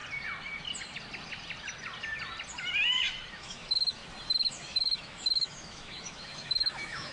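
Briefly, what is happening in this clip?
Small birds singing in a chorus of short chirps, trills and down-slurred notes.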